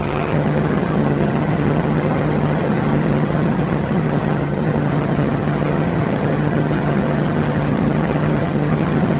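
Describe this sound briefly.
Diesel locomotive engine running steadily: a constant low hum under a loud rush of noise.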